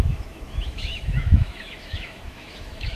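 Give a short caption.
Several small birds chirping and calling in quick, overlapping short notes, with a few separate bursts of low rumble.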